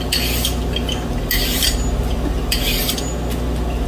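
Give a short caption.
Hand vegetable peeler scraping the skin off a cucumber in a series of short, quick strokes, each a brief, faint rasp.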